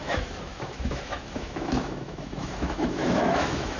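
Cardboard shipping box being handled and opened by hand: soft scraping of cardboard with a few light knocks, and a denser rustle of the flaps near the end.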